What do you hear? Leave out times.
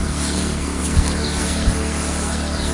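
Small birds singing faintly, a steady run of many short, quick chirps and twitters, over a low steady hum.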